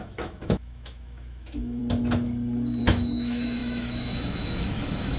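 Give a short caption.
A few handling clicks.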